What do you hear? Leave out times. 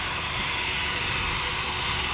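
Airbus A320's IAE V2500 turbofan engines running at low idle thrust, a steady whine of several held tones over a low rumble.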